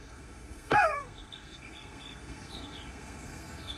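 A sudden short cry from a person about a second in, falling in pitch, followed by faint birdsong chirping.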